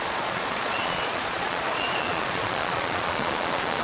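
Steady, even rushing noise with no change in level, with two faint short high tones about one and two seconds in.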